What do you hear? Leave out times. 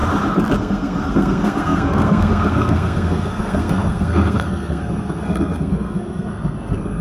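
Vityaz-M low-floor tram running along its track: a steady rumble of wheels on rails with motor and running-gear noise, played back at double speed.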